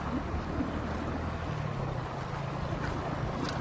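Floodwater running across a dirt road, heard through a phone's microphone with wind buffeting it: a steady rush of noise.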